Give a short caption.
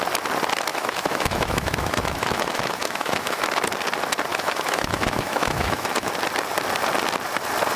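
Steady rush of wind and engine noise in the open cockpit of a PT-13 Stearman biplane with its Lycoming R-680 radial engine running. Deeper gusts of wind buffet the microphone a few times.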